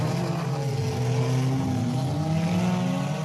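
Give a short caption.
Engines of several figure-8 race cars (stripped compact cars) running hard at once, their pitches overlapping and constantly rising and falling as the drivers accelerate and back off around the course.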